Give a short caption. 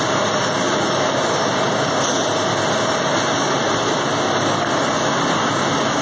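Steady mechanical noise of a running factory assembly line: an even, constant rushing with a faint steady tone running through it and a couple of faint clicks.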